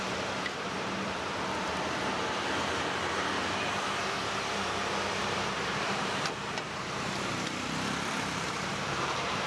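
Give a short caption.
Steady road traffic noise from passing vehicles, with a low engine hum and a couple of brief clicks.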